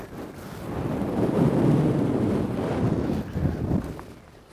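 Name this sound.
wind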